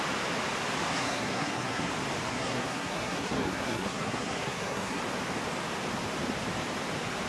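Ocean surf breaking and washing up a beach, a steady rush of noise with a brief louder surge near the end.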